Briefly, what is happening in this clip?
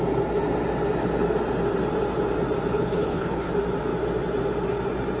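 Chew Fun glass electric kettle heating water close to the boil: a steady hiss and rumble as bubbles form on the heating plate.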